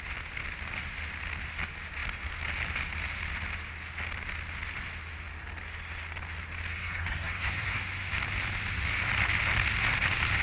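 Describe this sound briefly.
Yamaha FJR1300 motorcycle under way: wind rushing over the microphone with the low drone of the inline-four engine and road noise underneath.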